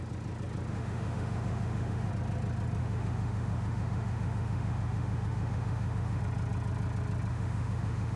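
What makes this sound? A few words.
truck engine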